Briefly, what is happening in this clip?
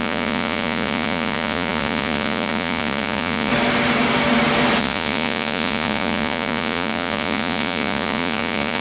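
Ultrasonic tank running: submerged stainless-steel transducer boxes drive cavitation in circulating water, giving a steady hum with several tones over a hiss.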